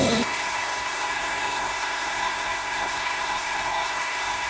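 DeWalt Atomic DCH172B 20 V brushless SDS hammer drill boring a 5/8-inch hole into a concrete block, heard as a steady, high whine.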